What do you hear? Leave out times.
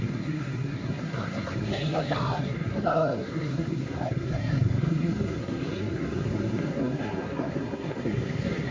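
Small motorcycle engine running while riding through town traffic.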